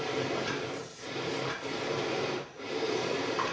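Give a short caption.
Blower driving air through a blacksmith's forge fire: a steady rushing noise with a low hum.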